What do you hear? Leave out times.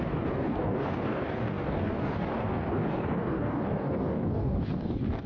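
Rushing airflow buffeting the camera microphone in flight under a paraglider, steady throughout.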